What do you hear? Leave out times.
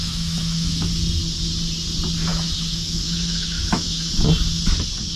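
A steady, high insect chorus from the swamp.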